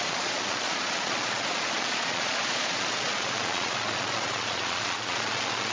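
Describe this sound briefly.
Ocean surf breaking and washing up a sandy beach, a loud steady rushing noise.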